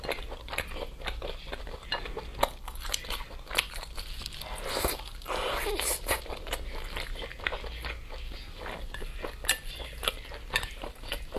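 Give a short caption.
Close-miked eating sounds: crunchy bites and wet chewing of fried chicken and sauced glass noodles, with a few louder noodle slurps and chopsticks tapping against the glass bowl.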